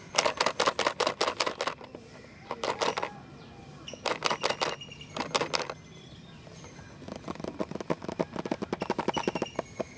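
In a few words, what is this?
pencil box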